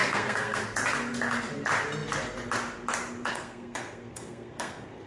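Several people clapping their hands in steady time, about four claps a second, dying away about four and a half seconds in.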